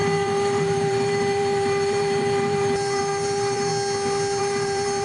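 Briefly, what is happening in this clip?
Spindle of a MAX7 CNC metal milling machine running at steady speed with a constant whine, while a small end mill cuts into a brass plate with a rough cutting noise underneath.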